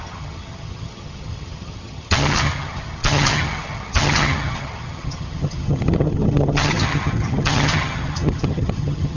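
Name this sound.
rifle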